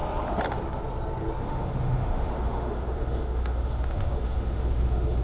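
Steady rumble of a bicycle rolling along a city street, with wind on the microphone, and a sharp knock about half a second in.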